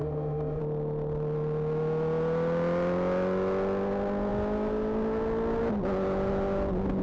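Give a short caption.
Honda CBR650R inline-four engine running through an SC Project SC1-R exhaust under way, its pitch climbing steadily under throttle.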